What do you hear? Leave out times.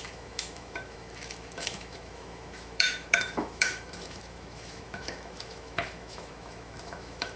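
A wooden spatula clicking and scraping against a glass dish while tossing seasoning through shishito peppers.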